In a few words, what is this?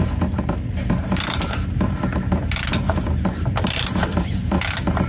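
ratchet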